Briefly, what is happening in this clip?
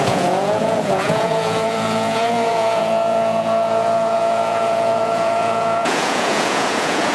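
Power dinghy outboard motor running hard.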